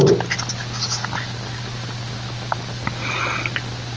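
A brief mouth or breath noise right at the start, then a few faint scattered clicks over a low steady hum of the voice-over microphone.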